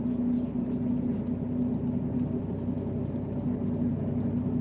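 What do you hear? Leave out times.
Diesel railcar running at speed, heard from inside the passenger cabin: a steady engine drone with a strong low hum over the rumble of the wheels on the track.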